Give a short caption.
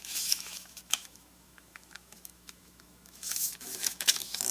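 Sheet of origami paper being folded and creased by hand: crinkling and crackling paper.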